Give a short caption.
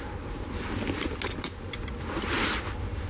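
Distant ČSD class 751 diesel locomotive running as it approaches with a freight train, heard as a steady low rumble.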